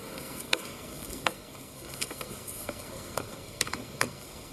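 Irregular light clicks and taps of a pry tool and fingers working a door trim piece loose, about a dozen in all, a few coming in quick pairs.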